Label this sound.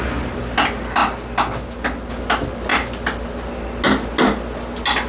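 knife chopping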